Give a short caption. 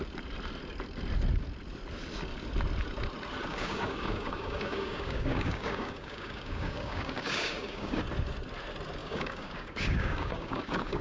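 Mountain bike riding down a dirt trail: continuous tyre noise with frequent knocks and rattles as the bike goes over bumps.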